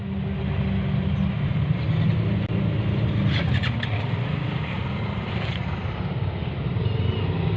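Engines of a group of motor scooters, a Yamaha NMAX among them, running close by in a steady rumble, with a few sharp clicks about three and a half seconds in.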